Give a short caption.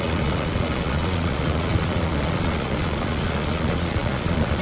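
Combine harvesters running under load while cutting ripe rapeseed.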